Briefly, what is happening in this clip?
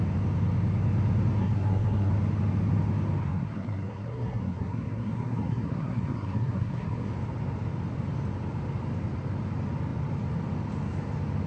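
DAF XF truck's diesel engine and road noise heard inside the cab while driving, a steady low drone.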